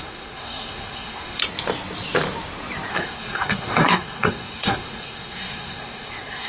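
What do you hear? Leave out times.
Hand screwdriver working small screws out of an old GEC telephone bell's base plate: a run of light, even ticks, with sharper clicks and clinks as small metal parts are lifted off and set down.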